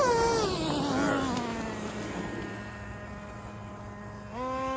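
Traxxas T-Maxx 2.5 nitro RC truck's small two-stroke glow engine at high revs, dropping away to a steady idle for a couple of seconds, then revved up sharply again near the end.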